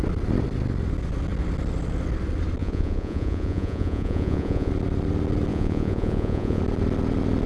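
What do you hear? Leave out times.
2017 Harley-Davidson Road Glide Special's Milwaukee-Eight 107 V-twin running steadily at highway cruising speed, heard from the rider's seat with wind and road noise.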